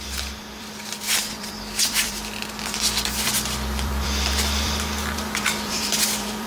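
Trading cards being flipped through by hand: scattered light clicks and slides of card stock, over a low steady hum.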